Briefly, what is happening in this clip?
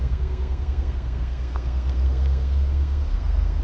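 Radio-controlled N250 scale model airplane flying past.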